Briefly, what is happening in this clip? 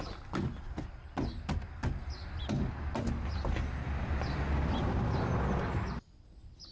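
Plastic door trim panel of a pickup's rear door being pushed and tapped back onto its clips: a run of sharp knocks and clicks over a steady low background noise.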